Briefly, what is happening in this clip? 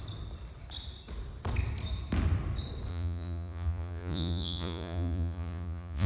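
Basketball game on a wooden gym floor: the ball thumping repeatedly as it is dribbled and passed, with short high squeaks of sneakers on the boards scattered throughout.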